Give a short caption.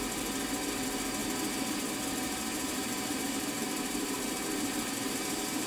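Milling machine spindle running steadily at about 1300 RPM while a long-series 1.8 mm drill is fed gently into the part.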